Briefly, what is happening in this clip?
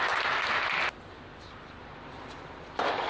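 Tennis crowd applauding after a point.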